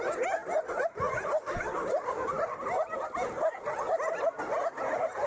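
Many kennelled dogs barking and yelping at once, a continuous chorus of overlapping calls with no break.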